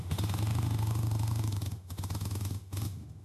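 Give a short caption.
Harley-Davidson Sportster's air-cooled V-twin running at low revs, ridden slowly over a steep trail.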